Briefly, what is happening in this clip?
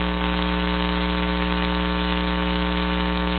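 Steady electrical mains hum with a stack of overtones over a background hiss, unchanging throughout.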